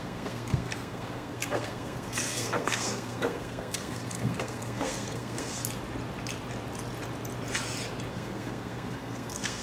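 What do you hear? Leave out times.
A person eating rice by hand: chewing and lip-smacking, with fingers squishing the rice, heard as irregular short wet smacks and clicks over a steady low hum.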